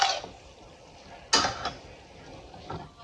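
A cooking utensil scraping and knocking against a metal pot as spaghetti is stirred and tossed in its sauce: a clatter at the start with a second stroke just after, another a little under one and a half seconds in, and a fainter one near the end.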